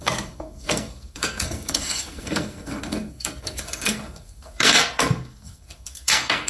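Small metal parts being handled on a cut-off saw's blade guard: an Allen key, screw and flange washers clicking and clinking, with irregular taps. The loudest clacks come about five seconds in and again near the end.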